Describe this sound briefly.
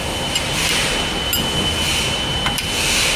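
Open-end wrench clinking against the front axle nut of a small scooter wheel as the nut is worked loose: a handful of sharp metal clicks scattered over steady background noise.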